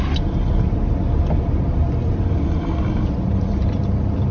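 A car's engine running, a steady low rumble heard from inside the cabin, with a couple of faint clicks.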